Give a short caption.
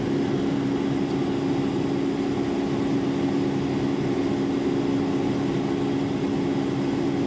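Boeing 757's Rolls-Royce RB211-535 turbofan heard inside the cabin during the climb after takeoff: a steady roar with a constant low drone.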